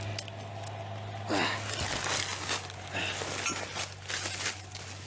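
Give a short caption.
Handling noise close to the microphone: clicks, knocks and rustling of dry leaves and grass.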